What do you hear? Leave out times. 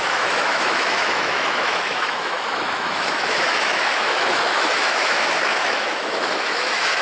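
Small waves breaking and washing up a sandy beach.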